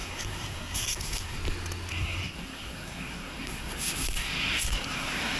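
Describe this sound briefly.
Microphone handling noise from a cat pawing and biting at the mic cable: scraping and rubbing.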